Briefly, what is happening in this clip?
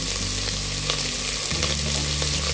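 Chopped onions sizzling in hot oil in an open stainless-steel pressure cooker, stirred with a wooden spatula that now and then knocks and scrapes against the pot.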